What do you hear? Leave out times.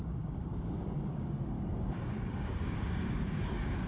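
A B-1B Lancer bomber's four afterburning turbofan engines running at high power during a takeoff run and low passes.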